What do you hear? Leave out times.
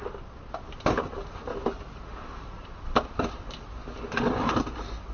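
Small cardboard shipping box being picked at and torn open by hand.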